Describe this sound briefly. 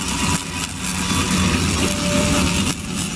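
Tesla coils discharging high-voltage arcs: a loud, steady electric buzz with crackling.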